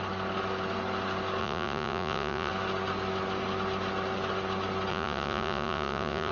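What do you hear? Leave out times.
Vertical milling machine running steadily while an end mill cuts a slot in a metal bar. It makes a constant machine hum made of several steady tones.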